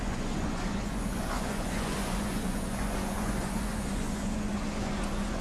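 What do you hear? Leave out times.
A ship's engines running with a steady low drone and a constant hum, with wind on the microphone.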